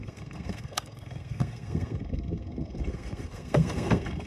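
Wind rumbling on the microphone over the water sounds of a small boat moving through shallow water, with a sharp click about a second in and a louder knock around three and a half seconds in.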